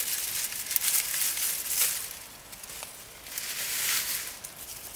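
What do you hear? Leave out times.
Rustling and crunching of dry plant material in uneven swells, with a few sharp clicks.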